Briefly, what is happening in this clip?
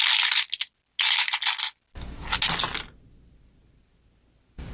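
Plastic candy wrappers crinkling and tearing open, in a series of crackly bursts with dead silent gaps between them.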